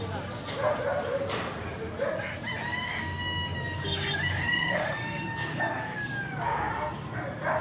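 A rooster crowing once: a long, drawn-out call of about three seconds that sags in pitch at its end, heard over people's voices.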